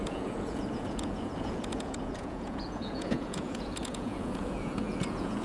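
Hornby OO-gauge Terrier model locomotives running on the layout track: a steady, fairly quiet mechanism whirr, with scattered sharp clicks of the wheels on the rails and points.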